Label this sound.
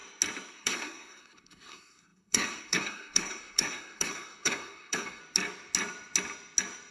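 hammer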